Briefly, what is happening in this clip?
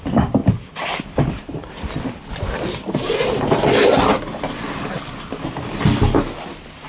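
Scuffs, knocks and rustling of a person climbing down through a concrete bunker hatch, with shoes and hands on the concrete and iron rungs.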